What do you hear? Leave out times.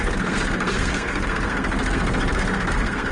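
A motor running steadily.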